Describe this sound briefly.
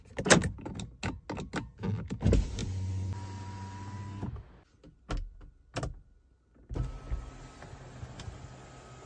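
Jeep Compass cabin switches clicking as they are pressed.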